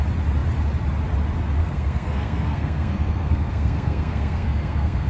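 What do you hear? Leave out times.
Steady low rumble of highway traffic noise.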